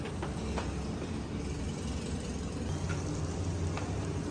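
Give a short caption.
Vadas deep-frying in a large pan of hot oil: a steady sizzle over a continuous low rumble from the stove, with scattered clinks of the metal slotted ladle against the pan and basket.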